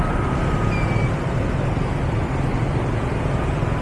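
Steady low rumble of city street traffic and road noise, with a faint short high tone about a second in.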